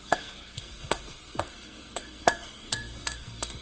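A metal spoon scrapes and knocks kimchi and onion out of a stainless steel mixing bowl into a thin aluminium pot. There are repeated clinks about twice a second, several leaving the bowl ringing briefly, over the hiss of the kimchi starting to fry in hot sesame oil.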